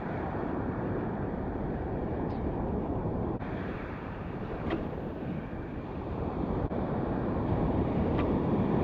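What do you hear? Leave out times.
Ocean surf washing and breaking against a rocky shoreline, a steady rush with wind buffeting the microphone.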